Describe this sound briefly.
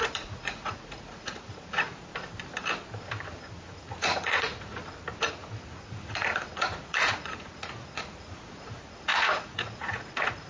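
Hand socket ratchet clicking in quick runs as bolts at the ignition coil are worked by hand, in three spells with short pauses between.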